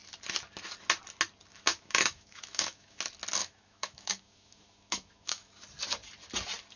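Film strip being peeled off a carbon-fibre glider wing, crackling in a string of sharp, irregular clicks, with a brief lull about halfway through.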